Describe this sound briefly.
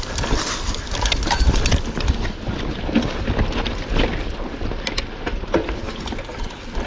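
Mountain bike rattling and clattering over a rough trail, with irregular sharp knocks over a steady rushing noise and a low rumble.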